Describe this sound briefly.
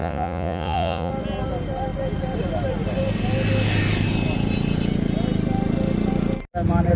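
Men's voices talking over steady road traffic.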